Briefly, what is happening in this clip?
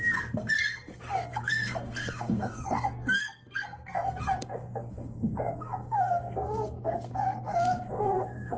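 Labrador puppies play-fighting, giving many short, high-pitched whines and yips mixed with small growls.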